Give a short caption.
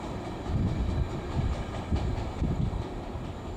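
Freight wagons rolling away over the rails, the clickety-clack of their wheels steadily fading as the train recedes.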